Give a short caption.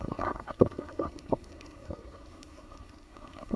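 Underwater sound picked up by a diver's camera during a freedive.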